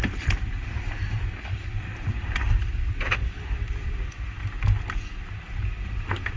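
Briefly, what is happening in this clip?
Scattered knocks, clatters and scrapes on a fishing boat's deck over a steady low rumble.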